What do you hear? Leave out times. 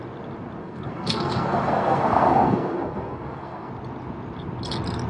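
Ride noise from a bicycle on a paved path.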